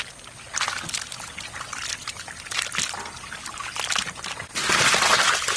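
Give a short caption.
Water being poured and sloshed, with a few sharp knocks in between.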